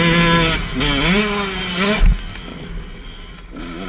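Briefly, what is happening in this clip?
KTM 125 SX two-stroke single-cylinder motocross engine ridden hard, its pitch climbing and dropping over and over through the throttle and gear changes.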